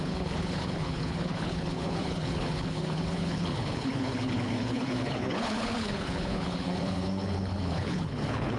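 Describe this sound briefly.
Blade 350 QX quadcopter's four brushless motors and propellers whining, heard from the camera on board.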